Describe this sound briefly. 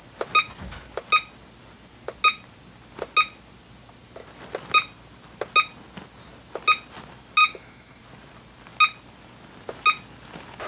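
CellPro PowerLab 8 charger beeping at each button press: short, high, identical beeps at an uneven pace, about twenty in all, as its menu is stepped through to set up a cell discharge.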